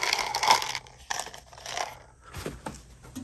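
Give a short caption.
Metal parts of a tube amplifier kit being handled and fitted: irregular scrapes, clinks and knocks as the transformer cover is put onto the chassis.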